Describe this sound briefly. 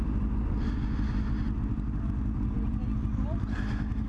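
Honda Hornet's inline-four engine heard from the rider's seat with wind rush.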